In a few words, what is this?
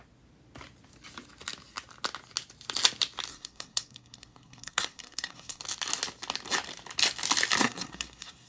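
card pack wrapper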